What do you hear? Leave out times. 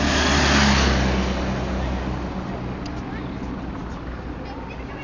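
Race-convoy motorcycles and cars passing on the road.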